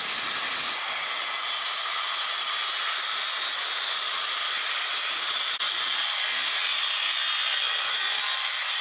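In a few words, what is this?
circular saw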